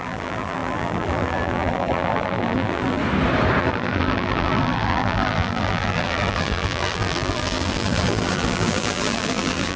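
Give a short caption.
Two jet airliners passing low overhead on landing approach, one after the other.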